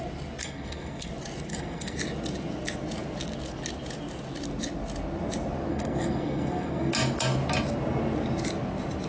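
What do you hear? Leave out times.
Steel scissors snipping into the base of small starch-stiffened paper cones, notching them so they can be glued on: a scattered run of small cutting clicks.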